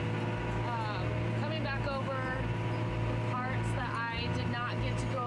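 Tractor engine running steadily under tillage work, heard inside the cab as a low drone with a regular low throb, under a woman's talking.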